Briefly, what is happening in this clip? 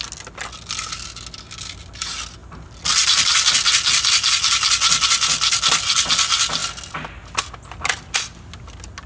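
Airsoft gun firing.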